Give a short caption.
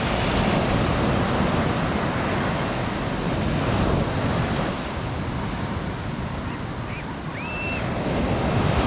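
Surf on a sandy beach: waves breaking and washing up the sand.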